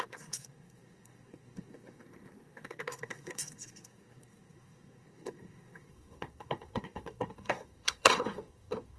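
Light clicks and small metallic rattles of hand tools and fittings being handled while a wall switch or socket plate is fitted. The sounds come in short clusters, busiest in the last few seconds.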